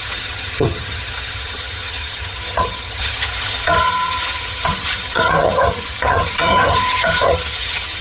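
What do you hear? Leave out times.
Oyster mushrooms frying in butter in a cast-iron skillet, with a steady sizzle.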